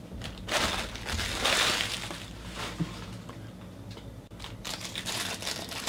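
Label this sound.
card pack wrapper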